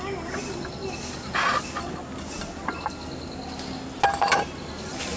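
Ceramic plates and serving utensils being handled: a brief scrape a little over a second in, then two sharp ringing clinks about four seconds in.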